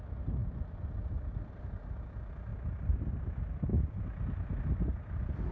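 Wind buffeting the microphone: an uneven, gusty low rumble with a few stronger gusts.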